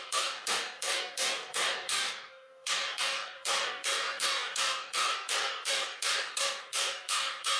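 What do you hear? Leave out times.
Ball-peen hammer striking the edge of steel checker plate clamped over angle iron, folding the edge down.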